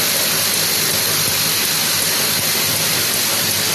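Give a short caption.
Tablet strip packing machine running steadily, its vibratory bowl feeder shaking tablets round and down into the feed chutes as a dense, even mechanical noise.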